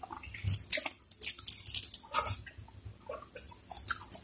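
Chewing and biting into chicken: irregular wet smacks and clicks of the mouth.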